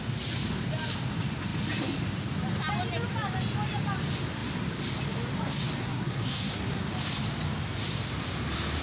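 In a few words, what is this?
broom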